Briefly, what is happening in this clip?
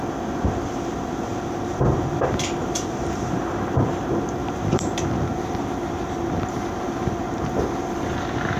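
Aerial fireworks shells bursting at a distance: irregular bangs, some coming in quick runs of two or three.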